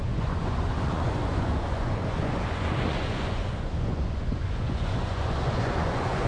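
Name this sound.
ocean waves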